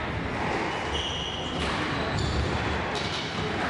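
Squash players' shoes squeaking and thudding on a wooden court floor between rallies, with a couple of short high squeaks and a dull thud about two and a half seconds in. A steady murmur of the hall runs underneath.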